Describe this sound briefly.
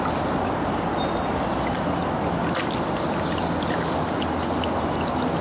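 Canoe paddles dipping and pulling through calm river water.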